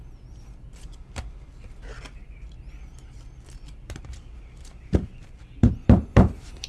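Rigid plastic top-loader card holders handled and stacked, giving faint scattered clicks, then a few loud sharp knocks in quick succession near the end.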